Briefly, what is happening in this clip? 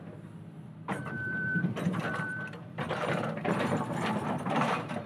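An excavator-mounted hydraulic breaker hammering on boulders: a fast, rattling stream of blows over the excavator's running diesel engine.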